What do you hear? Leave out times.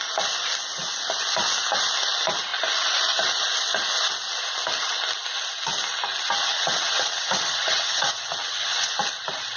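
Marinated chicken pieces sizzling in a nonstick frying pan, a steady sizzle that is not that loud because the pan is on ordinary stove heat rather than high wok heat. The chicken is stirred and turned with a spatula, which makes frequent clicks and scrapes against the pan.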